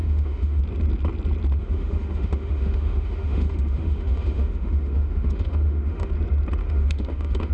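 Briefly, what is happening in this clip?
Steady low rumble of a moving bicycle picked up by a camera mounted on the bike: wind buffeting the microphone along with tyre and frame vibration, with scattered small clicks and rattles.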